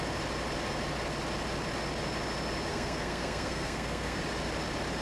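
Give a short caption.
Loud, steady engine-room machinery noise aboard a ship: a constant low drone with a few steady whining tones above it, unchanging.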